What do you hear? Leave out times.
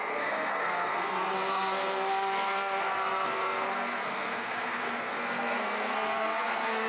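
A pack of Rotax Max 125 cc two-stroke racing karts running together, several high-revving engines overlapping, their pitches rising and falling as the karts accelerate and lift through the corners.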